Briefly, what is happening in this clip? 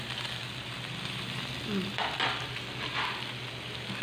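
Slices of pork belly sizzling on a round metal grill pan, a steady frying hiss.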